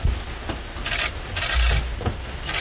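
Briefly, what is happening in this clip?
Cleaning and handling noise in a subway car: short rustling, hissing bursts from cloths and plastic protective coveralls as grab handles are wiped down.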